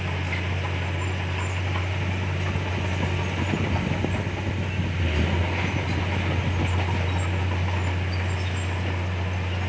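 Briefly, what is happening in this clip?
Komatsu D31PX crawler bulldozer at work.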